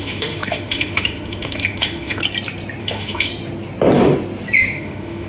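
Olive oil drizzled from a glass bottle, with faint scattered drips and ticks. About four seconds in there is a single loud knock on a hard surface, followed shortly by a brief high clink.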